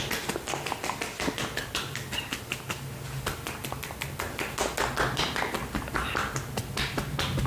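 Quick clapping clicks of palms held together striking the top of the head in an Indian head massage: praying-hands percussion, about four to six strikes a second, starting abruptly and coming faster in the second half.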